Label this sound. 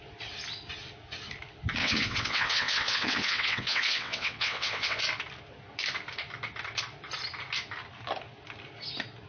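spray can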